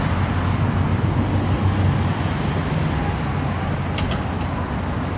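Outdoor city ambience: a steady low rumble of engines and traffic, with a few faint clicks about three quarters of the way in.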